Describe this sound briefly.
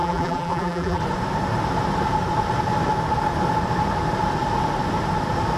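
Cessna 172's piston engine and propeller running steadily in cruise flight, heard inside the cabin as an even drone with one clear steady tone running through it.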